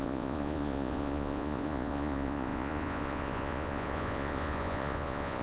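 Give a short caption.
Motor scooter being ridden through city traffic, heard from the rider's seat: a steady engine hum under a loud, even rush of wind and road noise.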